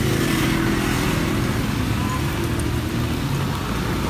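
Motor vehicle engine running steadily close by, a low hum with road traffic noise around it.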